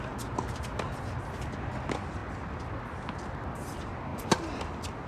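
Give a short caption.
Tennis balls struck by rackets and bouncing on a hard court.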